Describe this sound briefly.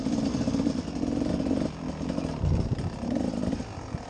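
Dirt bike engine revving up and down in short bursts as the throttle is worked over rough ground.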